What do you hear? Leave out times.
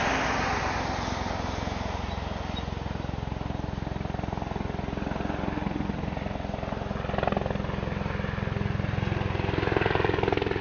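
Sikorsky UH-60 Black Hawk helicopter flying past, its main rotor and twin GE T700 turboshaft engines running.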